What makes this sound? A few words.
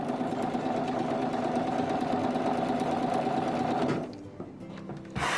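sewing machine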